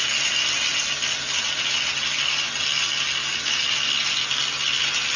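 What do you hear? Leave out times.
Electric toothbrush buzzing steadily while its brush head rubs a parrot's head feathers.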